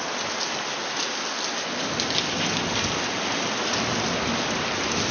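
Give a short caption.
Steady heavy monsoon rain pouring on foliage and surfaces, with close drops ticking.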